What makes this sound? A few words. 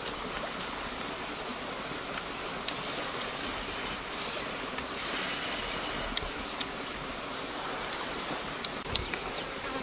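insects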